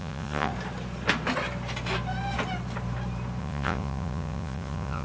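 JCB 3DX backhoe loader's diesel engine running steadily while the bucket works, with several sharp knocks and clanks as the steel bucket digs into the soil. Short chirping calls sound a little over one and a half seconds in.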